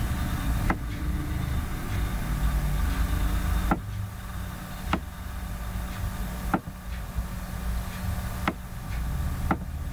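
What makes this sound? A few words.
traffic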